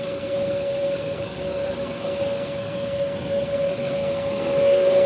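Jet aircraft running nearby: a steady roar with a constant high whine through it, growing a little louder near the end.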